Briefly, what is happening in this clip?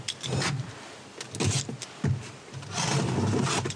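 A cardboard shipping box being opened by hand: scattered knocks and clicks of the box being handled.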